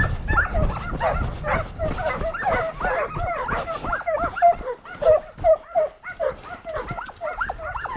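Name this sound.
dog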